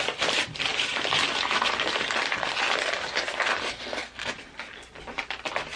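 Foil-lined paper sandwich wrapper crinkling and crackling as it is folded up around a sandwich. The crinkling is busiest for the first few seconds, then thins to a few scattered rustles.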